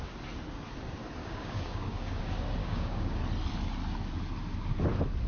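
Wind buffeting the microphone in a fluttering low rumble over a steady outdoor hiss, with one short knock about four and a half seconds in.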